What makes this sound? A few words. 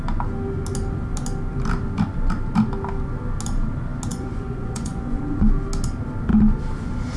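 clicking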